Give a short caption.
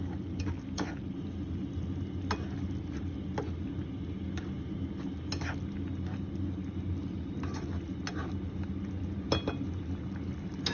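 Beef stew bubbling at a boil in a pan over a steady low rumble, with a spatula clicking and scraping against the pan as the meat is stirred.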